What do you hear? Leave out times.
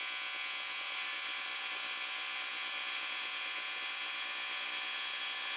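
Compressed-air tool on a workshop air line running continuously at a steady high-pitched whine over a hiss, held at one pitch throughout.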